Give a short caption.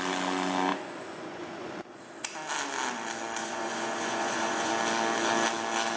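Pulse-on-pulse MIG arc welding aluminum with 4043 wire: a steady buzzing hiss with a pitched hum.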